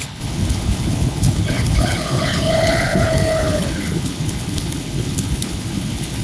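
A rooster crows once, about two seconds in: one drawn-out call that falls in pitch at the end. Around it, the faint crackle of a stick fire burning under a cooking pot.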